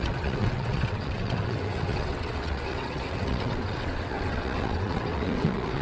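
Model Thalys high-speed train pulling out of the station track: a steady low running rumble.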